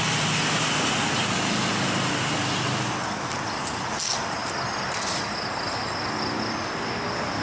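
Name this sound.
vehicle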